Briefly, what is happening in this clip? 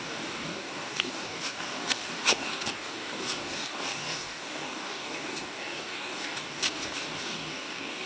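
Steel cleaver chopping fish into pieces on a wooden log block.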